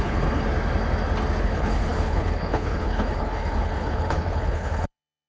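Diesel-electric locomotive idling with a steady deep rumble and a faint steady hum above it, cutting off abruptly about four and a half seconds in.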